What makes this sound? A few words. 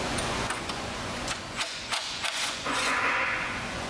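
impact wrench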